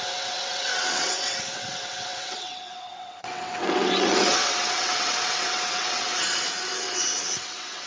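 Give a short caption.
Table saw running with a steady whine while its blade cuts a series of shallow angled kerfs into an old railway sleeper.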